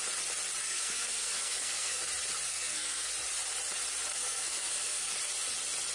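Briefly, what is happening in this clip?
Boiled beef pieces frying in hot oil in a stainless steel pot: a loud, steady sizzle as the wet meat hits the oil.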